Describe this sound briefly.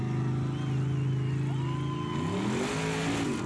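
Big lifted mud trucks' engines held at high revs under full load, a loud steady drone at one pitch, as the two trucks pull against each other.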